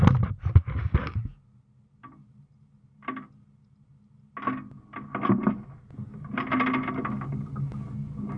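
Steel tie-down chain clanking and rattling in several bursts as it is dragged and draped over a dozer's track idler, with single clinks between the bursts. A steady low hum starts about one and a half seconds in.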